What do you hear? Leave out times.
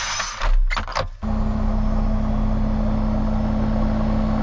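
Small single-engine propeller airplane running: first a loud rush with a thin high whine, heard through the open rear cabin door.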